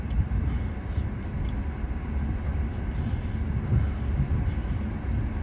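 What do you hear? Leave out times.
Steady low rumble inside a car's cabin with a faint hiss over it, broken by a few small clicks from someone chewing food.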